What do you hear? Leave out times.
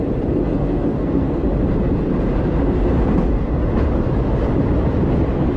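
Steady rolling rumble of a moving passenger train, picked up on the rear open platform of its last car, with a double-stack container freight train running close alongside on the next track.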